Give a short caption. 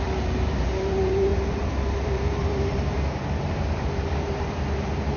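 Caterpillar 320 excavator's diesel engine running steadily under working load while digging mud, a low drone with a steady whine on top.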